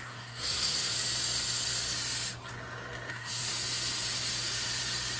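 Hiss of a long draw on a box-mod vape with a dripping atomizer, air rushing through the atomizer's vents as the coil fires, in two pulls of about two seconds each with a short break between.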